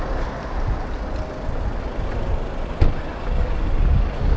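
Road traffic: motor vehicles running with a deep rumble that grows toward the end, and one sharp knock about three seconds in.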